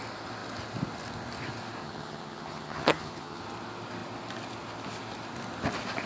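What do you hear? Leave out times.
A puppy playing with a balloon.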